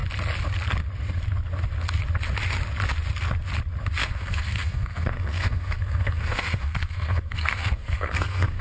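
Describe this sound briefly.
Wind buffeting a GoPro mounted on a windsurfing boom, a heavy rumble over the hiss and splash of spray and chop from the board planing at speed. The loudness gusts and swells unevenly throughout.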